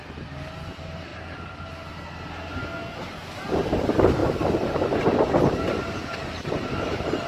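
Side-loading garbage truck running at the kerb with a faint whine. About three and a half seconds in, a loud clattering rattle lasts for about three seconds, as a wheelie bin's contents are tipped into the hopper.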